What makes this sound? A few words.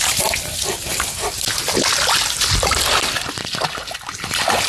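dog splashing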